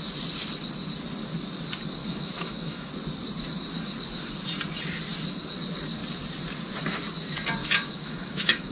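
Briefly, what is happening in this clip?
Steady, shrill insect chorus from the forest.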